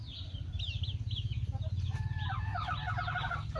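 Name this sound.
rooster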